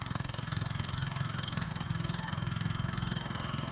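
Riding lawn mower engine running steadily under load, towing a train of barrel cars, with a rapid, even firing pulse.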